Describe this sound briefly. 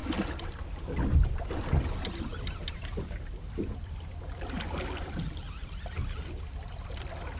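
Small fishing boat at sea: a steady low rumble under a faint wash of noise.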